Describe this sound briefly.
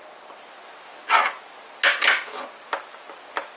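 Hands tightening the small lock nut on top of a bullet-seating die in a reloading press.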